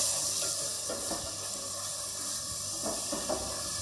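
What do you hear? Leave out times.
Spiced onion-tomato masala sizzling in a pot as curd is stirred in.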